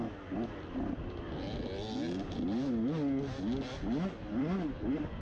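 Dirt bike engine revving on a twisty trail, its pitch rising and falling again and again as the throttle is opened and closed.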